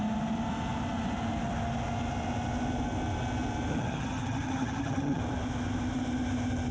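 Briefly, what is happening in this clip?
Four iFlight 1750KV brushless motors of a 5-inch FPV racing quadcopter, heard from the onboard camera, whining in a pitched buzz.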